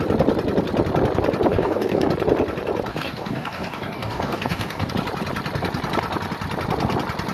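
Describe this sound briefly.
Small engine of a motorized outrigger fishing boat running steadily under way, a fast, even putter.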